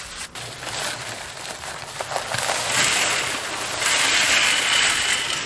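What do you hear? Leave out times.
Dry concrete mix pouring out of a bag into a steel drum that holds standing water.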